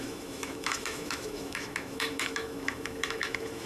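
Quick, irregular light clicks and taps of a small plastic blood glucose monitor being handled, about fifteen to twenty in a few seconds.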